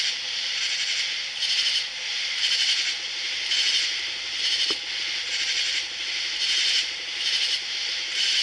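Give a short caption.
Night chorus of singing insects, which the uploader calls cicadas: many high, rasping calls pulsing in a steady rhythm without a break.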